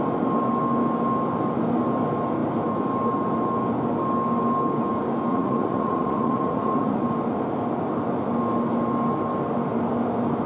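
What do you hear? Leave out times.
Steady hum and noise of a Kyushu Shinkansen N700-series train at the platform, with a faint whine at a constant pitch that comes and goes.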